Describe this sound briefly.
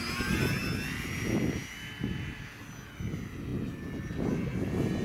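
Small radio-controlled aerobatic model airplane's motor and propeller whining overhead, the pitch rising and falling again and again as the throttle changes through its manoeuvres, over a low gusting rumble.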